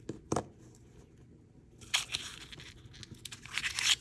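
Paper coin-roll wrapper being torn and crinkled as it is peeled back from a roll of half dollars, in rustling bursts through the second half. Two or three sharp clicks come in the first second.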